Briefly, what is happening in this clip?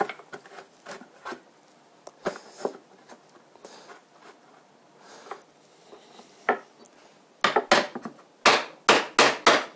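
Hammer tapping a glued wooden side rail down into the groove of a beehive bottom board: a few single knocks.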